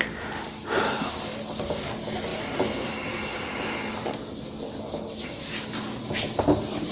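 Whiteboard eraser rubbing across a whiteboard in repeated wiping strokes, with a couple of light knocks, one about a second in and one near the end.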